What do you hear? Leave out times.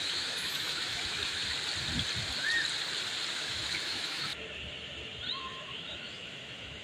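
Shallow water rushing among rocks, a steady hiss of flowing water.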